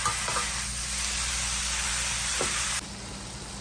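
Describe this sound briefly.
Ground beef sizzling as it fries in a non-stick pan with onion and spice masala, being stirred and broken up with a slotted spatula.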